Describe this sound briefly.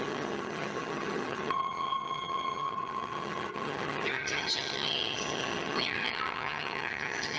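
Steady drone of the ferry's engines and machinery heard on the enclosed car deck: a constant rumble with a couple of low steady hum tones.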